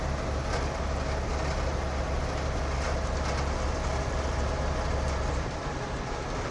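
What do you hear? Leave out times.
Cab noise of a semi truck cruising at highway speed: a deep, steady diesel engine drone under road and tyre noise, with small rattles in the cab.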